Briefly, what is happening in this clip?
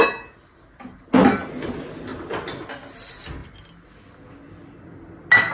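Dishes and utensils being handled: scattered knocks and clatters.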